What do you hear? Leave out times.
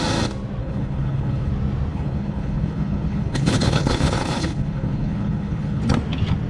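Wire-feed (MIG) welder arc crackling in two bursts.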